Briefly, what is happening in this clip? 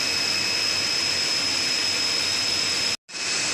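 Loud, steady din of running spinning-mill machinery: LMW LD2 draw frames drawing cotton sliver, with steady high-pitched whines over the noise.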